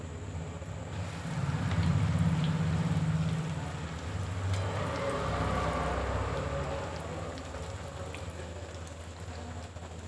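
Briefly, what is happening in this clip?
Bread slices deep-frying in hot oil in a kadhai, a steady crackling sizzle.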